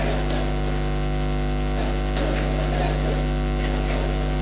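Steady low electrical mains hum, with faint voices of a congregation praying aloud underneath.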